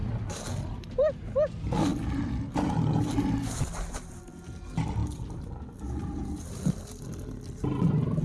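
Lion growling and roaring, a rough, noisy sound that swells and fades, with two short, loud pitched cries about a second in.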